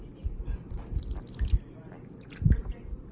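A few soft, scattered taps and thumps over a low background hiss, the clearest about two and a half seconds in.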